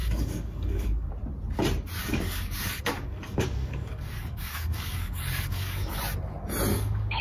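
Paintbrush bristles rubbing along a rough pallet-wood plank in repeated short strokes, brushing oil into the grain.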